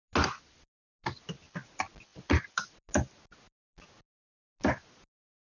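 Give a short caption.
Computer keyboard typing: irregular separate keystrokes, including deletions and a short word being typed, with pauses between them.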